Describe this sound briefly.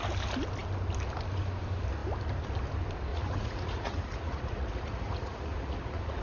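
Fast-flowing river water rushing steadily, with a deep, constant rumble underneath.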